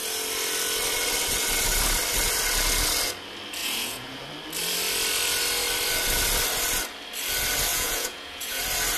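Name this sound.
wood lathe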